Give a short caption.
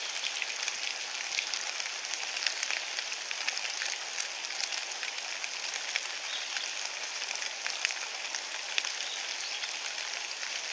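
Steady rain falling on fallen leaves: an even hiss with many small, irregular drop ticks throughout.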